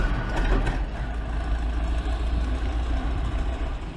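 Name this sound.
diesel locomotive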